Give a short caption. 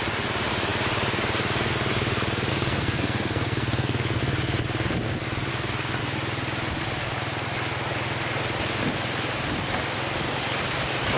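Floodwater rushing in a steady shallow flow across a paved road and spilling over its edge.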